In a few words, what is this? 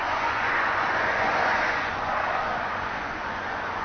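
traffic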